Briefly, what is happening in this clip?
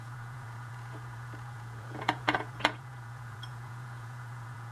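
A paintbrush tapped against the rim of a glass water jar while being rinsed.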